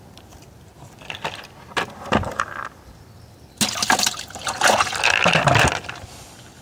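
Water splashing and sloshing in two bouts: a shorter one about half a second in, then a louder, longer one about three and a half seconds in.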